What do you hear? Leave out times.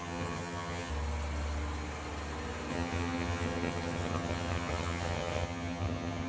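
Hay bale chopper running steadily, blowing chopped bedding across free stalls: a deep, constant machine hum under a rushing hiss of the blown material.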